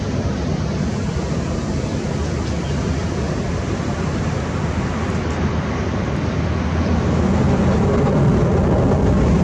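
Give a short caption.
A Boeing 777's twin jet engines at take-off power as the airliner climbs out.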